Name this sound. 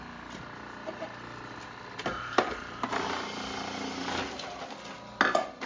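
food processor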